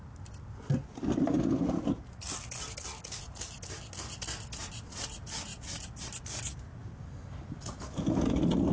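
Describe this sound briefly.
Hand trigger spray bottle squirting in quick repeated pumps.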